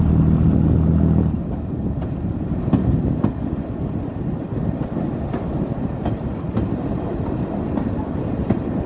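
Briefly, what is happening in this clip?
Heritage diesel multiple unit running along the line, its wheels clicking over rail joints.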